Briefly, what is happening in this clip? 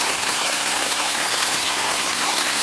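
Steady rush of running water, an even hiss with no changes.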